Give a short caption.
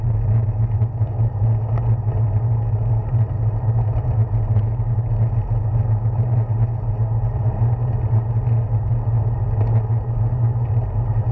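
Steady wind rumble and road vibration picked up by a handlebar-mounted GoPro Hero 4 while a bicycle rolls along a paved path.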